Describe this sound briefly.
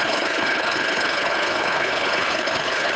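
Milling machine spindle running with a boring head fed into a casting, boring out a radius. The machine gives a steady running sound with several even tones, holding level throughout.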